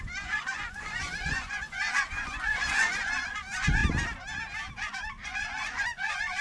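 A large flock of small geese calling overhead: a dense chorus of short, high, rising yelps. About three and a half seconds in, a brief low thump, the loudest moment.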